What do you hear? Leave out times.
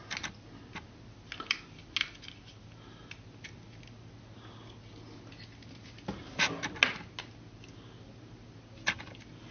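Small plastic clicks and taps from handling a USB flash drive and a white USB card-reader adapter as the drive is pushed into it, coming in short scattered clusters.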